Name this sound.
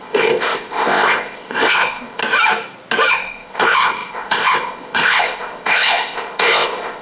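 file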